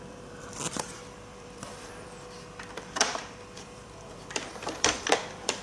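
Hard plastic parts of a robot vacuum and its water tank being handled: a click about a second in, another around three seconds, then several sharp clicks and knocks in quick succession near the end.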